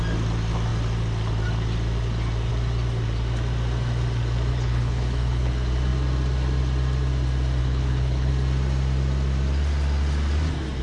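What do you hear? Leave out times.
GMC C8500 dump truck's diesel engine running steadily as the truck drives along, heard from outside the cab.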